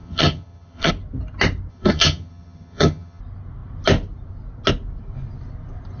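The spine of an opened SITIVIEN ST-143 liner-lock folding knife being struck against a wooden stick in a lock test: eight sharp knocks at uneven intervals, one of them a quick double about one and a half seconds in. The liner lock holds and the blade does not close.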